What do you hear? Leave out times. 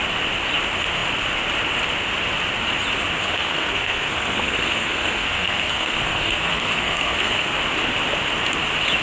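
Steady rain falling on a garden, an even hiss with a few sharper ticks of drops here and there.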